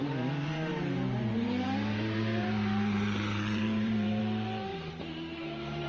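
Rally car engines. In the first second or two one car's engine note sweeps and falls as it pulls away. Then a rally car's engine idles close by with a steady note that drops lower about five seconds in.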